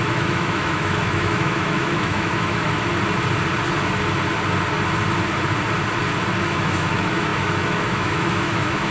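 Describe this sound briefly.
Steady whirring hum of kitchen machinery.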